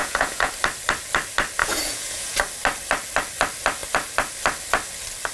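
Chef's knife rapidly slicing carrots on a wooden cutting board, the blade knocking the board about four to five times a second. The knocks come in two quick runs with a short pause between them, then one last cut near the end.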